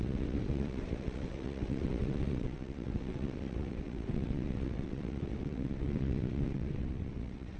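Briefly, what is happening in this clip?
Airflow rushing and buffeting over the onboard camera microphone of an RC glider in flight: a loud, steady, low rumbling noise with no motor tone in it.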